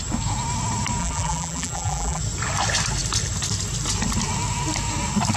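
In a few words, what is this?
splash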